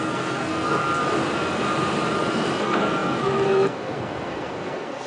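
Construction-site noise: a steady mechanical drone with a faint whine and a few clicks. About three and a half seconds in it cuts off abruptly to a quieter, even wind-like rush.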